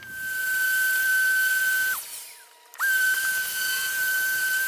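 Power sander with a dust-extraction hose running on MDF: a steady high whine over a hiss, switched off about two seconds in and started again about a second later.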